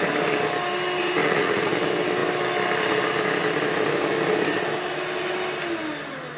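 Electric hand mixer running at a steady pitch, its beaters whipping cream in a bowl. Near the end the motor's pitch falls and the sound fades as it winds down.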